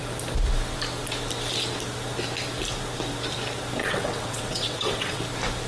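Close-miked chewing of a mouthful of chilli con carne and rice: soft, wet mouth clicks and smacks, with a low thump about half a second in.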